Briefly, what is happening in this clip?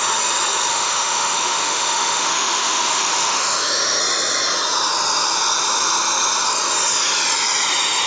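Hand-held gas torch flame hissing steadily while it heats an aluminum plate for brazing, its tone shifting slowly now and then.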